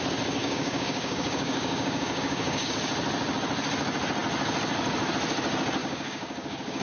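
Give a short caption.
Stone-crushing plant running: a jaw crusher and its rotating wire-mesh trommel screen make a steady, loud mechanical din with a hum underneath.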